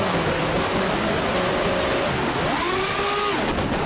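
Brushless motors of an FPV quadcopter whining over wind hiss on its onboard camera microphone. About two and a half seconds in, the pitch rises sharply as the throttle is punched, holds for about half a second, then drops again.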